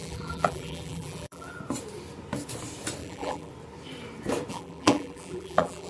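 Slotted wooden spatula stirring and tossing idiyappam biryani in a pot: irregular scraping and tapping strokes of wood against the pot and rice, about one a second or a little faster.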